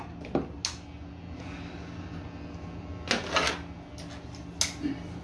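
Irregular sharp clicks and clacks of barber's tools being handled, about seven in all, over a steady low electrical hum.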